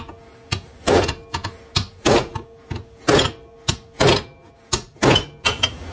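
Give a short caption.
Hammer striking a steel pin punch to drive out a drilled rivet.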